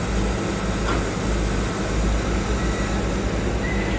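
Diesel engines of heavy road-building machinery, a Kobelco SK200 excavator among them, running steadily, with a brief high squeak about a second in.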